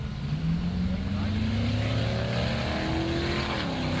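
1998 Oldsmobile LSS accelerating hard off the drag-strip start line. The engine note climbs through first gear, drops with an upshift about three and a half seconds in, then starts climbing again.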